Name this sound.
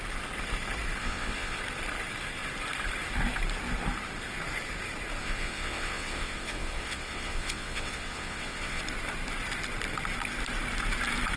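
snow sliding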